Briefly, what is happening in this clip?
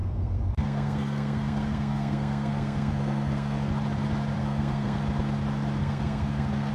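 Truck engine running steadily at constant speed, a low even drone over road noise, heard from inside the cab.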